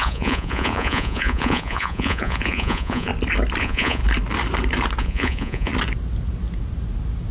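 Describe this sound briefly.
Chewing a mouthful of sauce-coated fried shrimp (saewoo gangjeong).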